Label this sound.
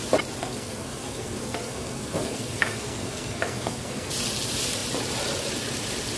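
frying food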